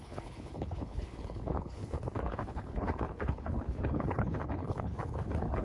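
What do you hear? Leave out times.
Wind buffeting the microphone on a sailing catamaran's deck in about 20 knots of apparent wind.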